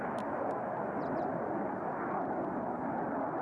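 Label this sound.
jet engine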